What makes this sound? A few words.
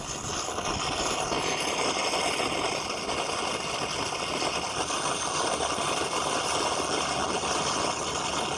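gas torch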